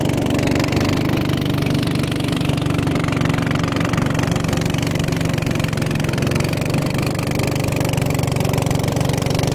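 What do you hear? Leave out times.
A small open boat's engine running steadily under way: a constant low drone whose pitch wavers slightly.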